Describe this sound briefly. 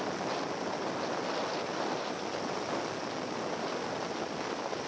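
Steady wind rush over the microphone and road noise from a Yamaha XT1200Z Super Ténéré motorcycle riding at speed, with no distinct engine note.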